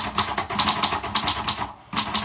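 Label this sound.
clicking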